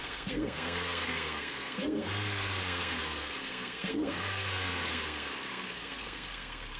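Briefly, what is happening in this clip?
Mitsubishi Lancer 1.8 MIVEC inline-four engine free-revving with a K&N Typhoon cold-air intake: a series of quick throttle blips, each pitch jump falling straight back.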